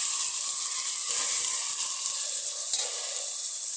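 Sliced onions sizzling steadily in hot oil in an aluminium pressure cooker as they are sautéed toward golden brown.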